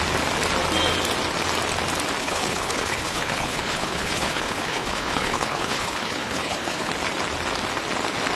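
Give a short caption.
Steady rain falling on a wet paved street.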